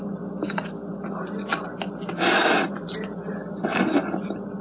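A plastic spoon stirring and scraping a stiff flour, salt and water dough in a glass bowl: scattered clicks and short squishy scrapes, with a louder noisy scrape about halfway through and another around three and a half seconds in.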